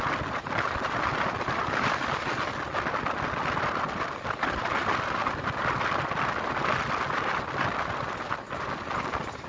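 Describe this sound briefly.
Express passenger train in motion: a steady, loud rushing rumble of the wheels on the track.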